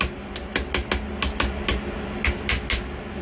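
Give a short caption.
Light, quick hammer taps on a metal tube driver slid over an outboard's driveshaft, in runs of three to five taps with short pauses between them. The taps ease a lubricated metal part of a 2008 Yamaha F115's water pump kit down the shaft onto the pump housing.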